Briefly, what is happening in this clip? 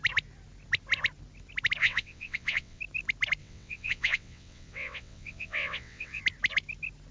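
Coturnix quail calling: dense runs of short, sharp notes repeated rapidly, in clusters with brief pauses, over a steady low hum.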